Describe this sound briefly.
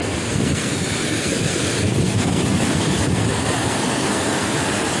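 Steady rushing of water pouring over a wide weir, with wind buffeting the microphone.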